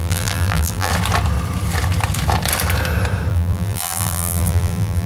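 Rolled oat flakes trickling from a crinkling plastic bag into a ceramic mug, with scattered small crackles. About four seconds in, the mug of flakes is tipped into the multicooker's metal bowl in one loud, short rush.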